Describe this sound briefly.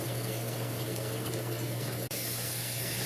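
Water running steadily from a bathroom sink tap into the basin, over a steady low hum.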